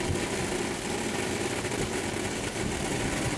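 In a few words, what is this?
colour sorter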